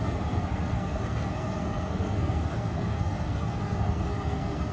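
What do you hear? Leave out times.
Claas Avero 240 combine harvester running under load while harvesting oats: a steady drone of engine and threshing machinery.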